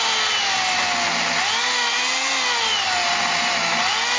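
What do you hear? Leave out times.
Makita UC4020A electric chainsaw cutting through a thick log, its motor whine sagging in pitch as the chain bites and recovering as the load eases.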